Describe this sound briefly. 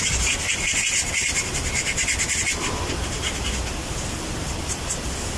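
Flat bristle brush stroking acrylic paint onto a thickly textured painting surface.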